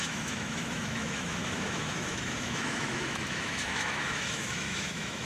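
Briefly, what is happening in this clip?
Oxy-acetylene torch flame hissing steadily while welding a flexible exhaust pipe joint, over a background of street traffic with a few short horn-like toots.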